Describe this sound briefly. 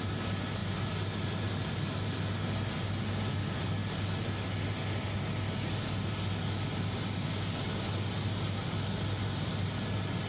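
Tour helicopter in flight, heard from inside the cabin: the rotor and turbine engine make a loud, steady drone with a rapid low throb and faint steady whining tones above it.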